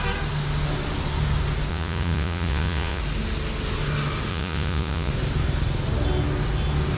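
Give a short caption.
City street traffic: a steady drone of engines.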